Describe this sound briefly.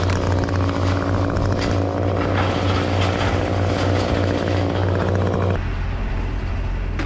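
Stihl top-handle chainsaw idling steadily.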